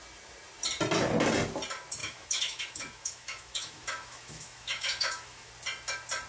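Light irregular clicks and taps of a knife and bell pepper slices being handled on a wooden cutting board over a stainless-steel table, with one louder knock about a second in.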